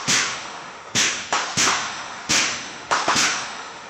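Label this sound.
fireworks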